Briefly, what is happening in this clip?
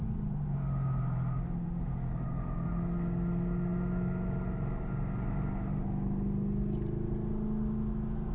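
Car engine being driven hard on a racetrack, its revs rising under acceleration and falling off when lifting for corners, again and again.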